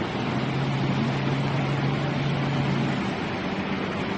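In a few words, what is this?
vehicle engine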